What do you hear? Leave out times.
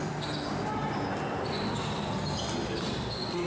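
Indistinct talk from people in a large room, with a few short knocks.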